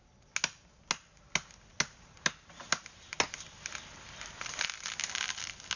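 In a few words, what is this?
machete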